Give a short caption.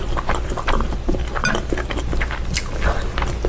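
A person chewing cabbage kimchi close to the microphone.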